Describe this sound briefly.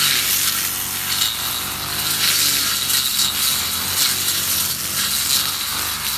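Honda GX50 four-stroke engine of a UMK450T brushcutter running at high revs as its two-tooth blade cuts tall grass.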